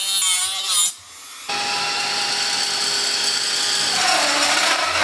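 Cordless Dremel rotary tool running as a helicopter's motor, whining as it spins the rotor through a plastic drive gear. The sound breaks off briefly about a second in, then runs steady, and its pitch falls near the end as the motor slows.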